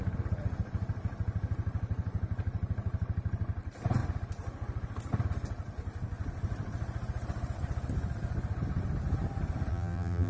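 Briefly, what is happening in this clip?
Motorcycle engine running at low speed with a rapid, even pulse while being ridden.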